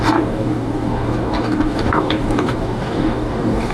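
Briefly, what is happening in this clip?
Hobby side cutters snipping through a small plastic miniature part.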